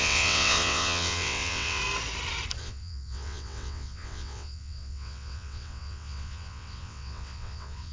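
Radio-controlled rock crawler's electric motor and gear drivetrain whining as it drives, its pitch wavering. The whine drops away about two and a half seconds in, leaving a low rumble and a faint steady high-pitched tone.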